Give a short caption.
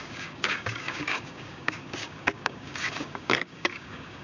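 Irregular scrapes and rustles of gloved hands working dirt and sand while bedding a foothold trap, with short sharper knocks among them.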